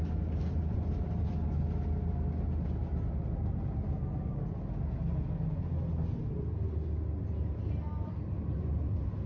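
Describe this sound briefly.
City transit bus running, heard from inside the cabin: a steady low engine and drivetrain hum with road noise.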